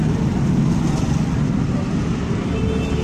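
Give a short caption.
Steady road traffic noise from cars and motorbikes passing on the street.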